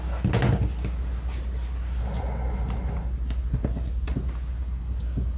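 Small plastic parts being snapped out of a plastic sprue frame and handled: a cluster of sharp clicks about half a second in, then scattered light clicks and taps, over a steady low hum.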